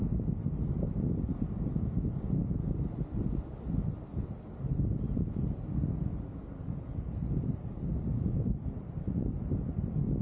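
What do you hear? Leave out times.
Wind buffeting an outdoor microphone: a steady low rumble that rises and falls in gusts.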